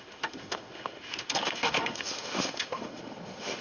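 Handling noise of gear on a boat deck: a run of clicks, knocks and rustles as bags and clothing are moved, busiest in the middle.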